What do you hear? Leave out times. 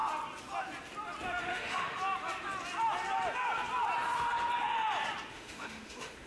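Indistinct voices calling and shouting on and around a football pitch, coming in bursts.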